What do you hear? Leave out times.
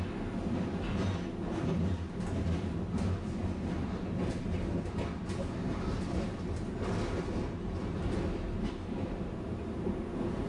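Berlin U-Bahn train heard from inside the car while running through the tunnel: a steady low rumble with scattered sharp clicks and rattles.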